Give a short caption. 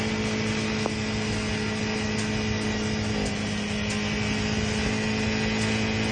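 Quad bike (ATV) engine running steadily at cruising speed, a constant drone whose pitch shifts slightly a couple of times.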